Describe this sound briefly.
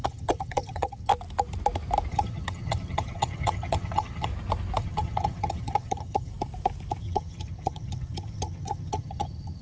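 Pestle pounding garlic and chili in a mortar.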